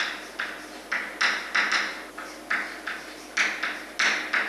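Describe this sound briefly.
Chalk writing on a chalkboard: quick runs of taps and short scratchy strokes as figures and symbols go up, broken by pauses.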